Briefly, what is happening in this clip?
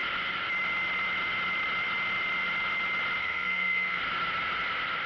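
Yamaha XJR motorcycle's inline-four engine running at road speed over a steady rushing noise.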